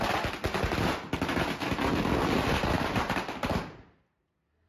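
A string of firecrackers (a ladi) bursting in a fast, unbroken run of bangs, cutting off about four seconds in.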